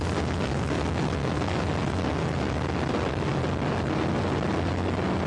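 Delta II rocket at liftoff, its liquid-fuelled main engine with its two vernier engines and three ground-lit solid rocket boosters all firing: a steady, even rumbling roar with crackle.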